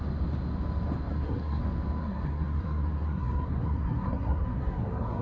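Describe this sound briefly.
Tram interior sound: a steady low rumble from the tram.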